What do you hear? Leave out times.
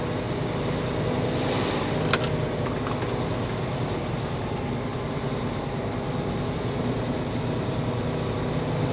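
Semi truck's diesel engine running steadily while driving, heard inside the cab with road noise.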